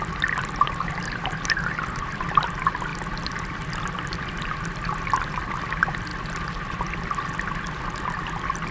Walking Holme BlckplBridge
Water flowing underneath a footbridge.